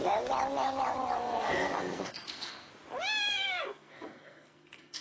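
An adult cat yowls in one long, wavering call, then a kitten gives one short meow that rises and falls in pitch.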